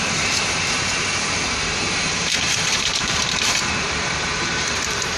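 Freight train of covered hopper cars rolling across a grade crossing, heard from inside a stopped car: a steady rolling noise, with a quick run of clattering wheel clicks about two and a half seconds in that lasts a little over a second.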